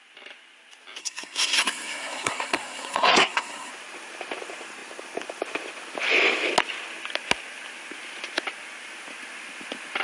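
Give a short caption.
A cat sniffing close to the microphone.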